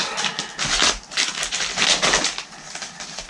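Paper sticker sheets rustling and crinkling as they are handled over a cardboard box, with a few small clicks and taps. It dies down to quiet handling near the end.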